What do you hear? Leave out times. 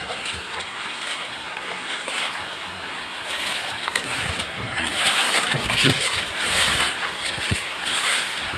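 Shallow river running over rocks, a steady rushing wash.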